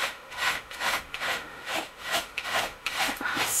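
A plastic palette knife scraping texture paste across a stencil laid on paper, in repeated quick strokes, about two to three a second.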